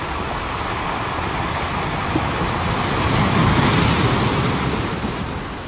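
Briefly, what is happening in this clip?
Ocean surf washing in.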